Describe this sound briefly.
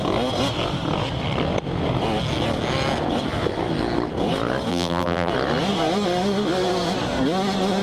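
Yamaha YZ125 single-cylinder two-stroke dirt bike engine revving up and down under hard riding.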